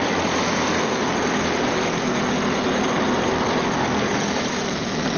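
Several small racing go-kart engines running steadily at speed as a pack of karts laps the track.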